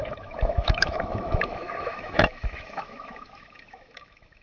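Water gurgling and bubbling around a camera dipped underwater, muffled, with scattered low thumps and sharp clicks, one loud click about two and a half seconds in. The sound fades out near the end.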